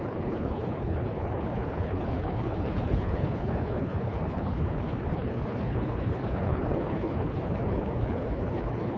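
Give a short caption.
Ocean surf washing onto a beach in a steady roar of breaking waves that swells and eases gently, with wind rumbling on the microphone.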